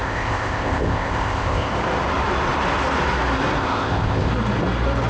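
Hong Kong double-decker tram running along its street track, heard on board: a steady low motor hum under the noise of wheels on the rails and surrounding bus and car traffic, with a couple of short knocks near the end.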